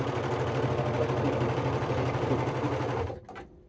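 Janome serger (overlock machine) running at speed, stitching and trimming the fabric edge with its built-in knife, then stopping abruptly about three-quarters of the way through.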